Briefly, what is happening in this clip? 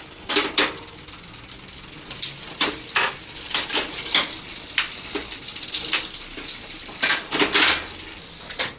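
Hand tools and small metal bicycle parts clinking, clicking and rattling in irregular clusters during repair work on a bike's gear cable and shifter.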